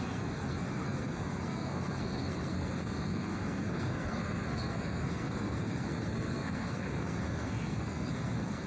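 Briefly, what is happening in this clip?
Outdoor ambience of insects trilling steadily at a high pitch, one with a fast even pulse, over a low steady rumble, with a few faint short chirps.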